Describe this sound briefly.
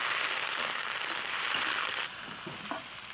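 Pieces of meat and ginger sizzling in hot oil in an iron wok while a metal ladle stirs them.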